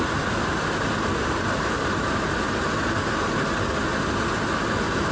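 Welding fume extraction unit's fan running, a steady, even rush of air, while it draws in test smoke.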